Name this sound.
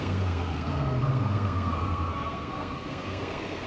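whale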